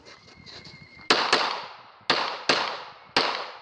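Shot timer's start beep, a faint steady tone about a second long, then six pistol shots fired in three quick pairs, each shot followed by a short echo off the range.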